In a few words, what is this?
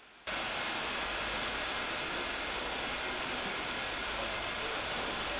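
rushing noise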